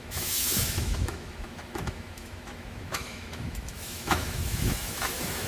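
Mechanical work noise: sharp clicks and knocks over a low rumble, with a loud burst of hissing about half a second in.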